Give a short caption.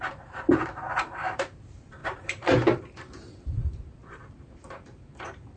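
Light clicks, knocks and scraping of plastic electrical parts handled on a desk.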